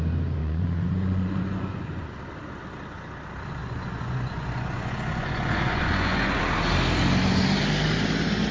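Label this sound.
tow truck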